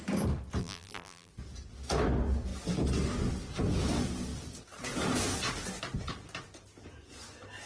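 Thumps and knocks of a person crawling across OSB floor boarding in a cramped loft, several in an uneven run, the heaviest about one and a half seconds in.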